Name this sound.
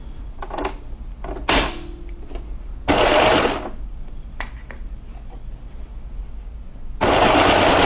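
serger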